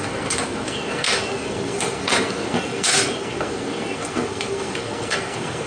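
Sharp metal clicks and a few short clanks and scrapes as the axle tensioner is worked by hand onto the end of a V-Rod motorcycle's rear axle, its flat spot being matched to the axle. The loudest clank comes about three seconds in.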